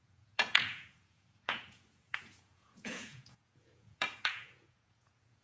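Snooker balls clicking: the cue tip striking the cue ball and balls knocking together. Several sharp clicks, some in quick pairs, over a few seconds.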